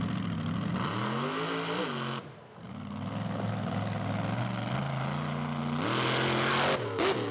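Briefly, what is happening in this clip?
Mega mud truck engines revving hard at high rpm. The pitch repeatedly climbs and falls as the trucks accelerate through the mud, with a few brief sudden breaks in the sound.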